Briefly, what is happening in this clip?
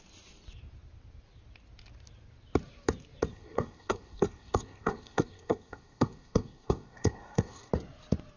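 Stone muller pounding whole cumin, coriander seeds and dried turmeric on a flat grinding stone to crack them before grinding into paste.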